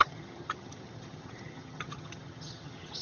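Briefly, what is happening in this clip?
Chicken pecking scrambled egg and crushed eggshells from a plastic tub.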